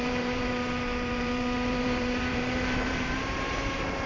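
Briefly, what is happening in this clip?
Wind rushing over the microphone of a camera mounted on an RC model plane in flight.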